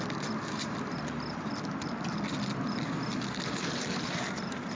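Squash leaves and stems rustling and crackling as hands push through the plants, with a faint insect chirping repeating steadily at a high pitch.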